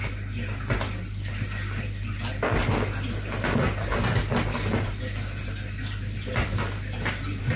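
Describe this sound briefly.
Soft thumps, scuffs and rustles of a Savannah kitten pouncing and scrabbling on a leather sofa while batting at a string toy.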